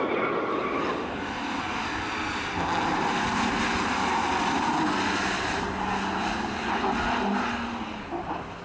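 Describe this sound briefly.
BMW E46 sedan driven hard through a cone slalom, its engine revving up and falling away again and again between bends, with tyres skidding and squealing on the asphalt.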